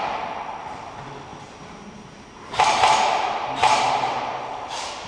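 Three airsoft gun shots, about a second apart, each a sharp crack followed by a long echo that slowly fades, as in a large hard-walled building.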